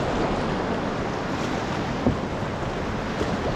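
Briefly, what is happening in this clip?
Steady rush of whitewater rapids on a swollen creek, heard from a kayak running through them, with a few brief knocks.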